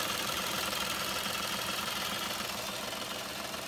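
Perodua Viva's three-cylinder engine idling, good and steady, after its throttle body and idle control valve were cleaned to cure a rough, shaking idle.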